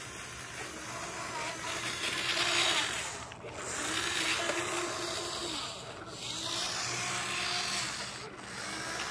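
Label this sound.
RC truck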